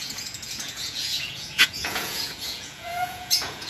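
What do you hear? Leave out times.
Outdoor background with scattered short bird chirps and a few sharp clicks or knocks.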